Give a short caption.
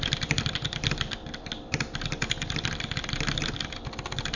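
Fast typing on a custom 65% mechanical keyboard with a cast clear-resin case, a carbon fiber plate and unlubed Punchy black switches (all-milky-housing Gateron linears). It is a rapid stream of key clacks with a few brief pauses, and the housings give it a sound the owner calls tinny.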